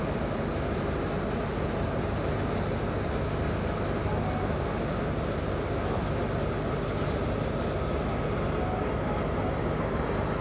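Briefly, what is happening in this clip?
Tractor-driven wheat thresher running steadily, an even, unbroken machine hum.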